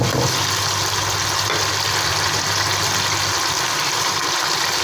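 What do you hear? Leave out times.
Chicken and tomato masala sizzling steadily in a wok after a splash of water is added during frying, so the spices don't stick. A few sharp knocks are heard.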